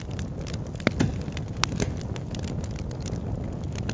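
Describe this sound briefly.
Quilled paper artwork burning: a steady low rush of flame with sharp crackles and pops scattered throughout.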